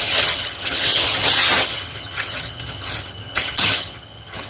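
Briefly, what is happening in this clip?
Footsteps and rustling in dry leaf litter and undergrowth while a long pole is handled.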